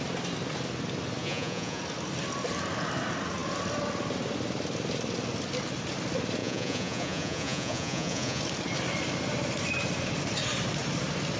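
Steady outdoor background noise with a low, even hum, without clear events; a few faint ticks stand out briefly.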